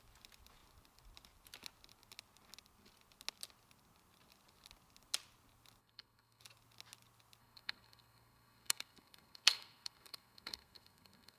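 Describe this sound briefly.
Wood campfire crackling.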